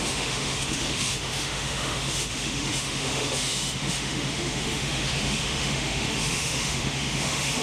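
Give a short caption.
Firefighting hose nozzle spraying a steady jet of water and foam onto a burned truck.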